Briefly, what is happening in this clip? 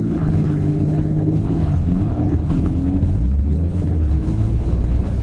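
Cars in a slow procession passing one after another, engines running.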